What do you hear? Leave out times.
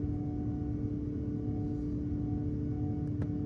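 Steady cabin noise of an Airbus A330-900neo climbing after takeoff, heard from a window seat: the Rolls-Royce Trent 7000 engines and airflow make a constant drone, with two steady hums and a fainter tone that keeps dropping in and out.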